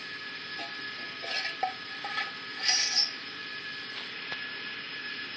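Steady hum of workshop machinery, with a few light metallic clinks in the first half as the welded stainless-steel cleaner tank is handled.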